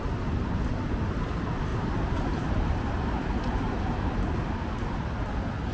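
Steady city street ambience: a constant low rumble of road traffic and urban background noise, with no single event standing out.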